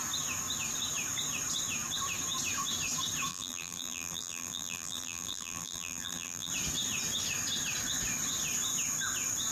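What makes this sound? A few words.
insects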